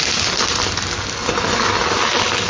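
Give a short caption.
Sauce-marinated lamb, onions and mushrooms sizzling steadily in their tare on a hot electric hot plate.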